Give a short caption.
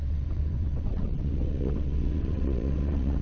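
Motorcycle engine running at road speed, its pitch drifting up and down with the throttle, under a steady heavy wind rumble on the microphone.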